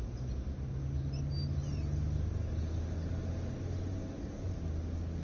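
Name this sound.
rumble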